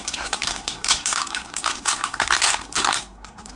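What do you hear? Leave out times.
Clear plastic blister packaging crinkling and crackling as it is handled and peeled away from its cardboard backing card.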